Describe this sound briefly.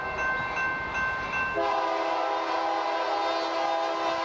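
A railroad grade-crossing bell rings steadily.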